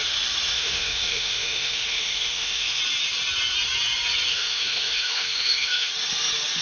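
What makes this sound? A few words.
angle grinder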